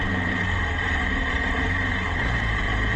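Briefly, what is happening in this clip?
Honda VFR400 V4 engine running at low revs as the bike rolls slowly, heard from a camera mounted on the bike.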